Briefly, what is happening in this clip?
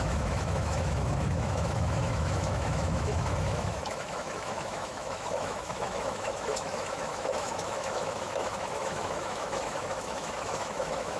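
Steady hiss of rain during a thunderstorm.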